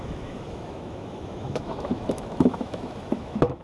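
Wind buffeting the microphone over ocean surf. In the second half comes a handful of sharp knocks and clicks, the loudest two about a second apart. The sound drops off abruptly just before the end.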